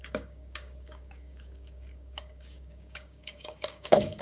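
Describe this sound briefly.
Scattered light clicks and taps of small plastic camcorder-eyepiece parts being handled on a table.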